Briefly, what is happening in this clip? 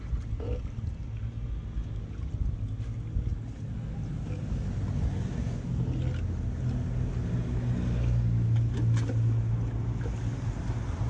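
Floodwater swirling and draining into a blocked curb culvert as it is being cleared, a steady rushing with a low rumble underneath. Scattered sharp knocks of a hammer striking debris and concrete at the drain mouth.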